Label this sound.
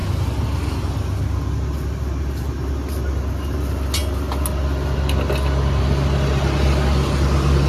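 traffic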